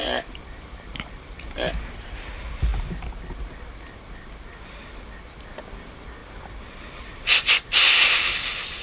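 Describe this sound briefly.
Steady high-pitched chorus of crickets and other insects.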